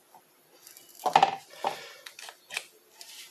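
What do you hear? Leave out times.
A spring-loaded desoldering pump (solder sucker) sucking molten solder off a motherboard capacitor's joint.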